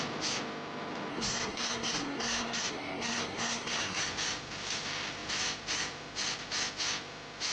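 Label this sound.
spray can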